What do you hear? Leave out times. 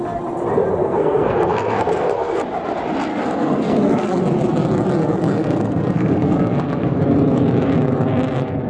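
F-16 fighter's jet engine running loud and steady as the jet flies its display past and away.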